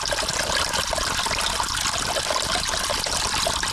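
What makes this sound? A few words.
spring water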